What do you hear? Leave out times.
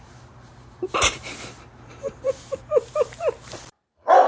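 A dog gives about six short, quiet rising squeaks.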